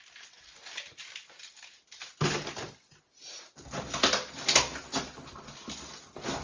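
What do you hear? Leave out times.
Cardboard box flaps and packing tape being pulled, torn and handled, in irregular bursts of rustling and scraping with short pauses.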